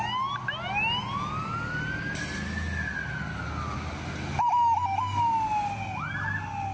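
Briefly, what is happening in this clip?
Fire truck sirens rising and falling in long wailing sweeps over the low rumble of the trucks' engines as the apparatus pull away on a call.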